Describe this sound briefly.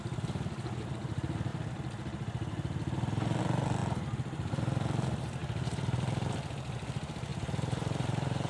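Motorcycle engine running at low speed under the rider.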